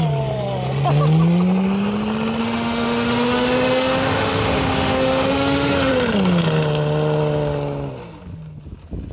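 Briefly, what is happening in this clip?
Holden VZ Commodore's V6 held at high revs while a rear wheel spins on a shredded tyre on dirt, with a hiss of flung dirt and gravel over the engine.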